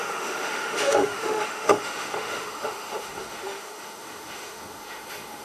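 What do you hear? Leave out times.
Gauge 1 model steam locomotive's sound decoder playing its standing sound.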